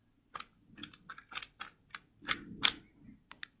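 A stickerless 3x3 speedcube being turned by hand: a series of about a dozen light, quick clicks at an uneven pace as the layers are twisted through a move sequence.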